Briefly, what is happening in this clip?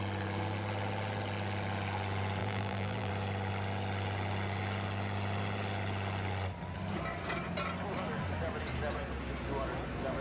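International Harvester 460 tractor engine running steadily under heavy load while pulling a weight-transfer sled.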